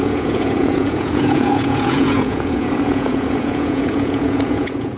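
Motorcycle engine of a tricycle running steadily while under way, quietening just before the end.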